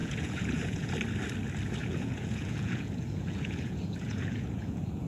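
Legs wading through shallow seawater with soft, irregular splashing, over a steady low wind rumble on the microphone.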